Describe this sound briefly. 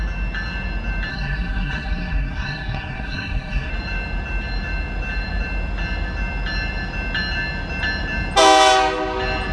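BNSF diesel switching locomotives rumble steadily as they draw a cut of cars toward a grade crossing, while a crossing bell rings in a steady repeating pattern.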